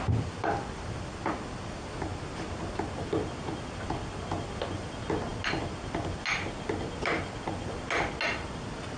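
Light, scattered clicks and taps of steel parts as a chuck on a dividing head, with a clamped steel lathe dog, is turned and handled, about a dozen irregular clicks, sharper ones in the second half.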